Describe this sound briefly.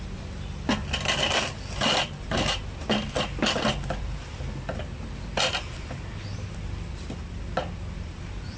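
Light metallic clinks and clanks of steel frame parts being handled and knocked together.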